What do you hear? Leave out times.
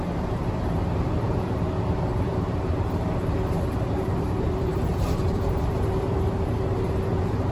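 Hiroden city bus running along the road, heard from inside the cabin: a steady engine drone with road noise and a faint whine.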